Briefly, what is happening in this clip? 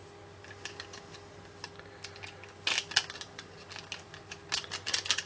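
Foil powder sachet crinkling in the fingers as it is tapped and shaken to empty powder into a small plastic cup.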